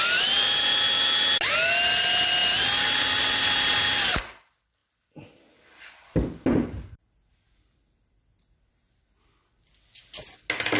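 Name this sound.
electric drill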